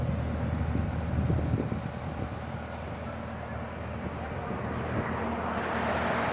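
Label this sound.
machinery engine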